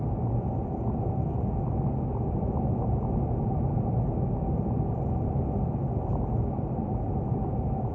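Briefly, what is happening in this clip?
Steady road noise inside a car's cabin at highway speed: tyre and engine rumble with a thin steady hum.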